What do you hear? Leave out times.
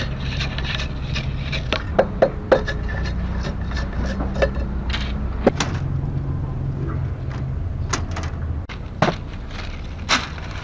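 Bamboo being split and worked with a heavy knife blade.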